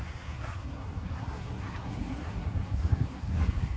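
Wind buffeting the microphone, a gusty low rumble that comes and goes, with a few faint short clicks over it.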